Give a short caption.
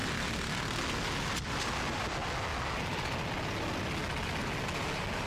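Racing kart engines running at racing speed, the engine note rising and falling with the revs.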